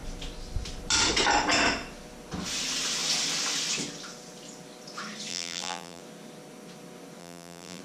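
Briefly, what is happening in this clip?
Dishes and pans clattering as they are handled and set down.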